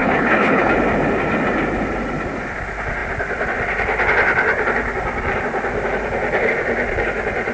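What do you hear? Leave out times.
Steam train running on the rails, a steady, dense rumble and clatter from an old tape recording, dull with no treble.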